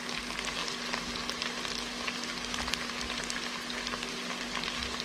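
Sliced sweet and hot peppers sizzling as they go into hot vegetable oil with frying onions in a pan: a steady hiss with many small crackling pops. A faint steady low hum runs underneath.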